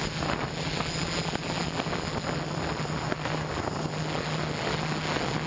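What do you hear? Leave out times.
MikroKopter quadcopter's electric motors and propellers running in flight, heard from a camera mounted on the craft: a steady, loud hum over a rushing noise.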